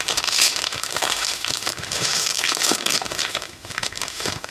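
Foil wrapper of a Pokémon trading card booster pack crinkling and crackling in the hands as it is torn open, with the sharpest crackles in the middle and dying away near the end.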